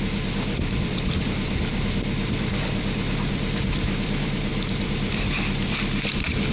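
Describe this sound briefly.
Nelson 34 motor cruiser's engine running steadily under way, a low even drone, with wind and water noise on top.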